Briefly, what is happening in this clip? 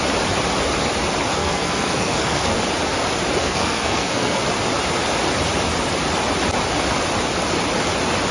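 Steady rushing water: an even, unbroken hiss with no changes in loudness.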